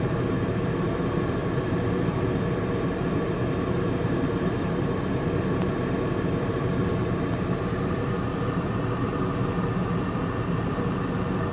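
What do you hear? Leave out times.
Steady mechanical drone with several held whining tones that never changes in level, heard from inside a car.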